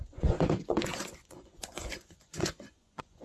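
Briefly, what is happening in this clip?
Hands squishing and stretching glossy slime, with wet squelches and many irregular sharp clicks and pops that come in clusters.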